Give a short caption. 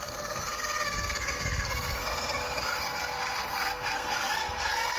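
WPL B24 KM RC truck driving slowly: its 370 motor and two-speed gearbox whine steadily.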